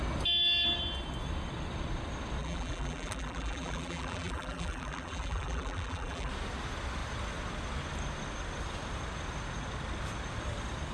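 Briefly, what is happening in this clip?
City street traffic rumbling steadily from a moving bicycle.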